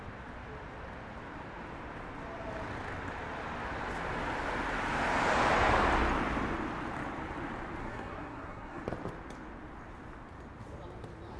Lancaster Gate, Londres, Royaume-Uni - Craven Terrace
Ambiance in the morning, Craven Terrace, Zoom H6